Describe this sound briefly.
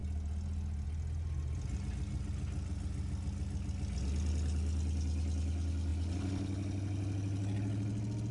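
1964 Dodge 330's 383 V8 heard from inside the cabin while driving, a deep steady exhaust rumble.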